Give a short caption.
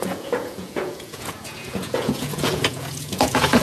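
Scattered handling noises from hands at a plastic cricket tub: rustling and crinkling as leafy greens are put inside, and light plastic clicks and knocks.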